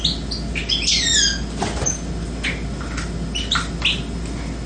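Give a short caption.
Caged European goldfinches and Raza Española canaries chirping and singing in short, bright, twittering phrases that come and go, with brief pauses between them.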